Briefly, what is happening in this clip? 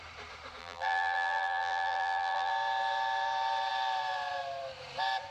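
Steam chime whistle of the LNER A4 locomotive Sir Nigel Gresley.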